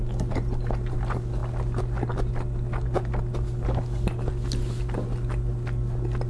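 Close-miked chewing of a mouthful of cheesy bacon cheeseburger rice: many small, soft mouth clicks and smacks, over a steady low hum.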